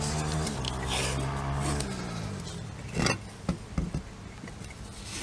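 Blue painter's tape being pulled off the roll and pressed and rubbed onto a wooden hive box, with a short rasp of unrolling tape about three seconds in and a few small ticks after it. A low droning hum fades out about one and a half seconds in.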